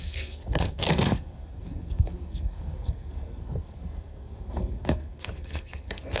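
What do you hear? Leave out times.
Phone cases handled close up on a fabric blanket: fingers tapping and sliding on the cases, with small knocks and soft rustling.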